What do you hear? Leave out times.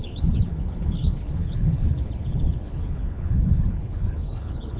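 Wild birds singing and calling at dawn: many short, high chirps.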